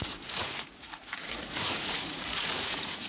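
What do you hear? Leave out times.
Bubble wrap and plastic packaging crinkling and crackling in the hands as a replacement phone screen is unwrapped.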